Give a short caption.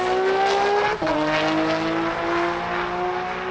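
Drag car accelerating hard down the strip.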